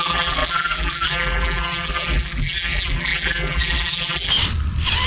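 Axial Capra UTB18 RC crawler's electric motor and gears whining, the pitch wavering and rising and falling with the throttle, as the truck crawls over pine needles and leaves.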